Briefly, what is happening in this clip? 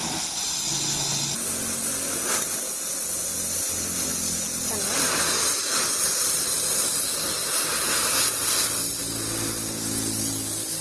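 Oxy-fuel cutting torch hissing steadily as its flame heats and cuts into the thick steel plate of a truck axle housing, throwing sparks.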